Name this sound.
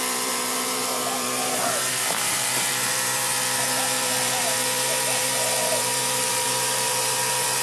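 water pump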